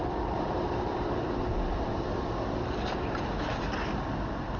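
Steady machine-shop background noise: an even rumble and hiss, with a few faint light clinks about three to four seconds in.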